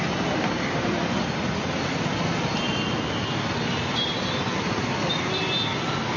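Steady roadside traffic noise with people talking in the background.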